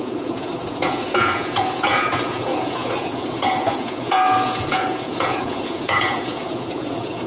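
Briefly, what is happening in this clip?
A metal spoon stirring in a large stainless steel stockpot, clinking and scraping against the pot's sides and rim.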